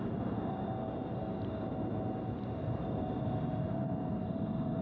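Airbus A320-211 airliner on descent with its CFM56 engines, a steady rushing jet noise overlaid by a steady mid-pitched whistle and a fainter high whistle.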